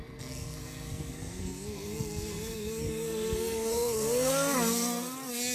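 Small two-stroke engine of a 1/5-scale petrol RC car, 30.5cc, running hard. Its pitch climbs as the car speeds up, is loudest about four seconds in, then drops as it passes by.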